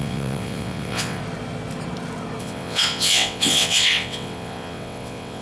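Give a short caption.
Steel spoon scraping and clinking against a ceramic mortar and a porcelain plate while crushed bitter gourd is spooned out.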